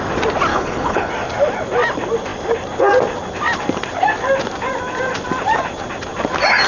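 Farmyard animal calls: scattered short clucking calls of hens together with a dog, with one louder call just before the end.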